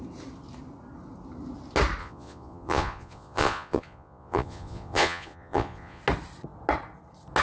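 Axe chopping into wood on a chopping block: about ten sharp strikes a little over half a second apart, starting about two seconds in.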